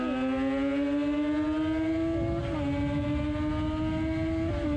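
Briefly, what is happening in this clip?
Yamaha RD350 two-stroke twin in a Cagiva Mito racing motorcycle, revving up through the gears on track.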